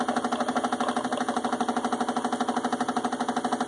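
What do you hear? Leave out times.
Braun Tassimo pod coffee machine running its pump while brewing, a loud, steady, tractor-like buzzing hum that the owner says is normal for this machine.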